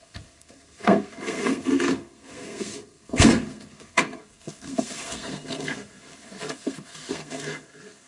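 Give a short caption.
Thin wooden rolling pins working flatbread dough on round wooden boards: soft repeated rubbing and scraping of wood, with a few sharp wooden knocks.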